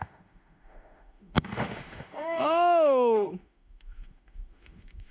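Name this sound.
shotgun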